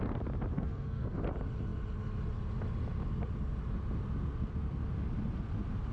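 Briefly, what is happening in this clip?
Wind rushing over the microphone of a motorcycle at road speed, over the steady running of a Royal Enfield Interceptor 650's 648 cc parallel-twin engine.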